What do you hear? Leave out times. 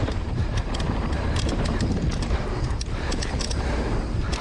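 Wind buffeting a camera microphone over the steady rumble of mountain-bike tyres rolling on a dirt trail.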